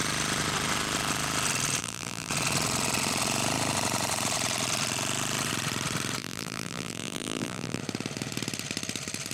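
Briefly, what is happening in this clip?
Kolm 65 cc four-stroke engine of a large radio-controlled model aircraft running throttled back, its level rising and falling as the model lands and rolls on grass.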